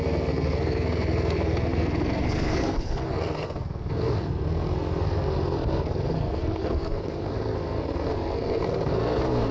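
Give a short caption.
Suzuki RV75's small two-stroke single-cylinder engine running as the bike is ridden along a dirt trail, its pitch rising and falling as the throttle is opened and eased off, with a couple of short drops in revs.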